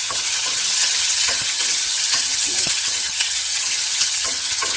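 Chopped onion and green capsicum sizzling in hot oil in an aluminium kadai while a metal spoon stirs them, scraping and clicking against the pan a few times a second. The vegetables are being lightly fried.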